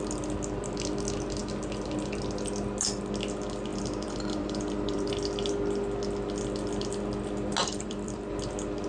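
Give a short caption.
Water from a tap running into a bathroom sink, a steady wash of water over a low hum, with four short sharp clicks spread through.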